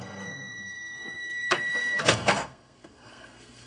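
Old microwave oven's running hum stops as its timer runs out, and a single ding of its mechanical bell rings out and fades over about two seconds. Then a couple of clicks and a knock as the door is unlatched and opened.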